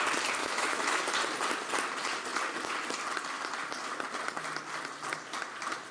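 Audience and cast applauding: a dense, steady clatter of many hands clapping that eases off slightly near the end.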